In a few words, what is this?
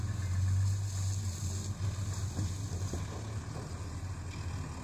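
dump truck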